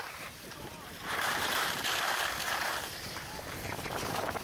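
Skis sliding and scraping over packed snow on a downhill run, with wind buffeting the microphone. The scraping swells for a second and a half or so in the middle, as in a turn.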